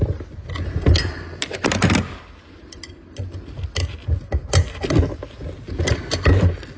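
Steel 4L80E transmission parts and hand tools clinking and clanking as a snap ring is worked off and a welded puller tool is removed: a run of irregular sharp metal knocks and clicks, some ringing briefly.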